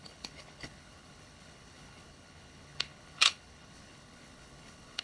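Small plastic clicks and taps as miniature food pieces are set down on a tiny plastic toy tray. A few faint ticks come about half a second in, a sharp click and then the loudest double click come near the middle, and two more clicks come near the end.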